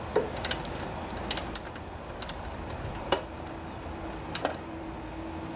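Small ratchet wrench tightening the carburetor mounting nuts, giving sharp metallic clicks in short, irregular bursts about a second apart.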